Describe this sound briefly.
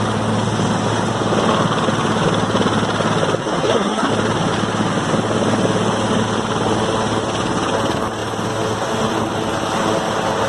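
Large helicopter hovering low and descending, its rotor and engines making a steady loud drone with a strong low hum.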